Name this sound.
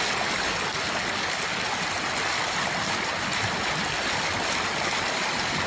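river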